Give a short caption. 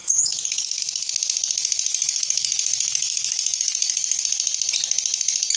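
Lovebird giving its long 'ngekek' chatter, the prized extended trill of a fighter lovebird.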